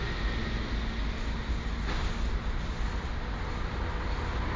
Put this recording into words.
Traffic Sound, In front of the convenience store